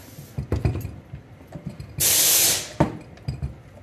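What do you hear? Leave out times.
Handheld hydraulic hose crimper being hand-pumped to close its dies on a hose fitting, with irregular clicks and knocks from the pump strokes.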